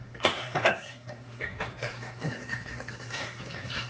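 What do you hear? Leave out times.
A man gagging and coughing from the taste of a barf-flavoured jelly bean, while others laugh.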